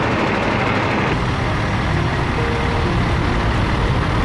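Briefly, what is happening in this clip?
A truck's engine running steadily under dense noise.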